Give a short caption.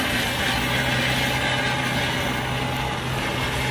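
Kubota M9540 tractor's four-cylinder diesel engine running steadily under load as it pulls a disc plough through dry soil.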